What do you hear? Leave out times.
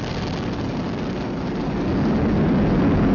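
SpaceX Falcon 9 rocket's nine Merlin 1D first-stage engines firing during ascent.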